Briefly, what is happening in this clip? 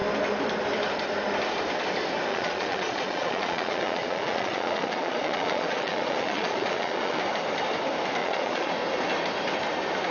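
Diesel freight locomotives sounding a multi-tone air horn for a grade crossing.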